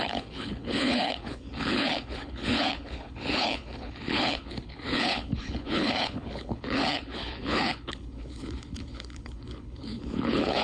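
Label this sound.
cornstarch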